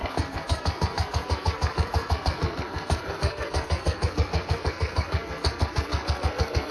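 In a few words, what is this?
stationary engine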